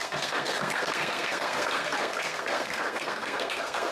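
Audience applauding, starting suddenly and slowly thinning out toward the end.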